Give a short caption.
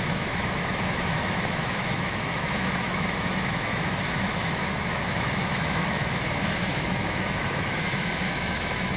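Airbus H145 twin-turbine rescue helicopter running on the ground: a steady turbine whine over rotor and engine noise.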